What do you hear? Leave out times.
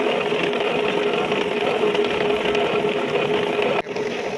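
Disc-type milling cutter on a lathe cutting the thread of a two-start steel worm shaft, running as a steady machining noise with a constant hum.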